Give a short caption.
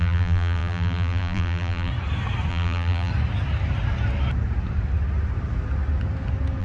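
Outdoor cricket-ground ambience.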